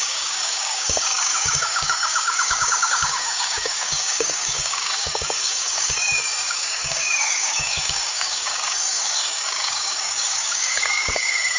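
Steady chorus of insects chirping: a continuous high buzz with repeated rapid trills, and scattered soft low thumps.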